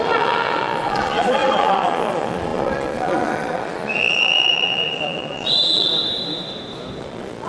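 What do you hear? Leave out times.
Men shouting in a large echoing sports hall, coaches and spectators calling out during a combat sambo bout, with a few dull thuds of the fighters on the mat.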